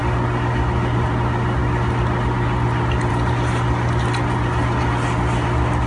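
Steady machine hum from an electrical appliance or motor running in the room, with a few faint ticks over it.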